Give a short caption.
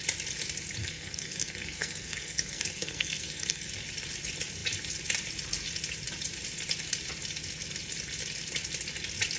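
Rain falling on a window: a steady, dense patter of many fine drop ticks.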